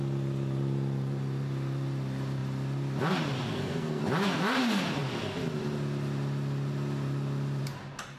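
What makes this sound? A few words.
motorcycle engine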